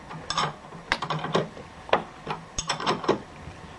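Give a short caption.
Scattered metal clicks and taps while a roughing end mill is fitted in a vertical milling machine's spindle.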